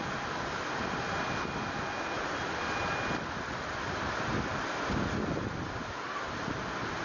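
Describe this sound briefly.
Wind rushing over the microphone: a loud, steady noise that swells and shifts unevenly, with no clear train sound in it.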